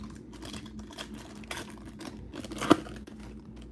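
Foil wrapper of a trading card pack being torn open and crinkled by hand: a run of crinkly rustles with a sharp rip just before three seconds in.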